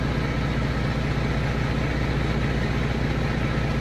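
Duramax 6.6-litre turbodiesel V8 of a GMC TopKick C7500 idling steadily with a deep, low exhaust note. It runs with no muffler: the driver believes the muffler is completely gone or cracked.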